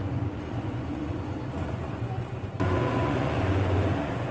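Engine and road noise of a moving express bus heard from inside the cabin: a steady low drone with a low hum. About two and a half seconds in it changes suddenly and gets a little louder and brighter.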